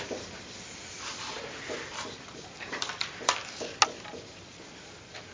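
Marker writing on a whiteboard: short scratchy strokes and taps, busiest from about two and a half seconds in.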